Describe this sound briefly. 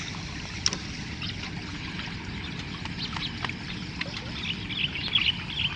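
Water trickling and dripping, with small splashes and knocks, as fish are shaken out of a bamboo fish trap into a metal bucket.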